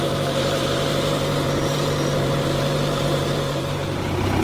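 Tractor diesel engine running steadily as the tractor drives along, heard from the driver's seat as an even, low hum.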